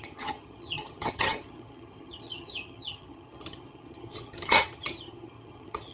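Metal canning lid and screw band clicking and scraping against a glass mason jar as the band is worked onto the threads, with a sharper click about four and a half seconds in. A few short, faint high chirps that fall in pitch sound in between.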